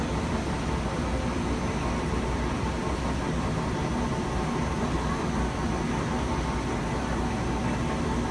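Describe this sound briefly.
Steady hum and drone of running machinery in a machine shop.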